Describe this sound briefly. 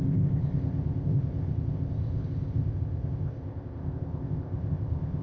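Vehicle engine idling, heard from inside the cab while stopped, with cross traffic going by.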